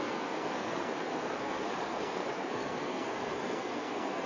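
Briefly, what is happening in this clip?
River rapids: whitewater rushing over rocks, a loud, steady, even rush.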